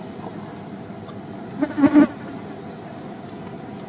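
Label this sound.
flying insect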